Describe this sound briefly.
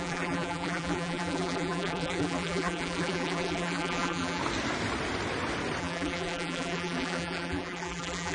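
Muddy floodwater rushing, a steady, even noise.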